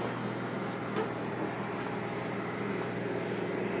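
Steady electrical hum with an even, fan-like hiss from running equipment beside the laser cutter, and one faint click about a second in.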